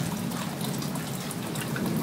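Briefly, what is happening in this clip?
Light rain dripping: scattered small drips over a soft, steady hiss.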